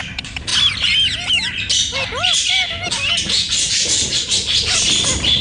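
Indian ringneck parrot calling continuously: a quick string of short whistled chirps mixed with harsh squawks.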